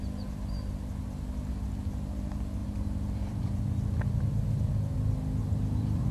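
An engine running steadily: a low, even hum with a rumble beneath it that grows louder through the second half.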